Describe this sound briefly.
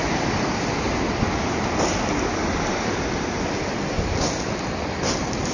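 Small waves breaking and washing up a beach, with wind on the microphone, as a steady rushing noise. A few brief high crackles break through it.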